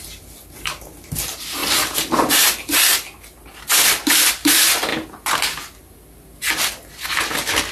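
Paper and lace being handled and laid into a tray: a series of short rustling bursts, the loudest three in quick succession about halfway through.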